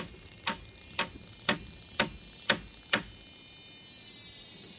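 Rhythmic knocks of a tool striking bamboo, about two a second, eight strokes in all, each with a short metallic ring, stopping about three seconds in. A steady high buzz follows.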